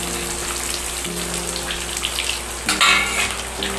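Chopped shallots and onion sizzling in hot oil in a kadai, just tipped in on top of tempering mustard seeds, cumin and fenugreek. A single sharp clack comes about three seconds in.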